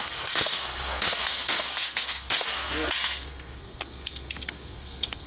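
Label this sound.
pistol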